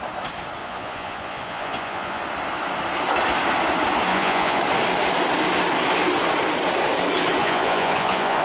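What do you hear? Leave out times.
Ichibata Electric Railway 3000-series electric train pulling out of a station, its traction motor whine rising steadily in pitch as it accelerates over rumbling wheels.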